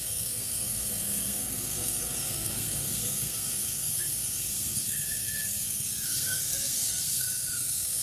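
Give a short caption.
Gas brazing torch flame hissing steadily while brazing a copper tube onto a refrigerator compressor's stub.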